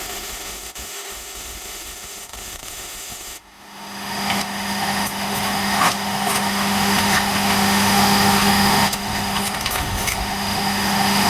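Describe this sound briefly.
MIG welder arc crackling and hissing steadily while running a bead on two clamped steel pieces. The bead is laid in two runs.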